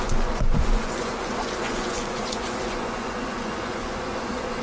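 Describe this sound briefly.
Honeybee colony buzzing in a steady, dense hum from an opened hive full of bees.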